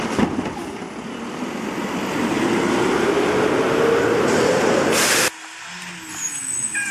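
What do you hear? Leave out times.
Mack automated side-loader garbage truck running, its engine revved to drive the hydraulic arm that grips, lifts and tips a wheeled trash cart into the body, with a few sharp knocks and short hisses of air.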